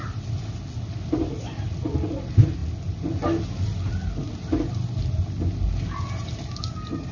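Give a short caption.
Balls of wheat-flour and sago dough frying in hot oil in a wok: a steady sizzle.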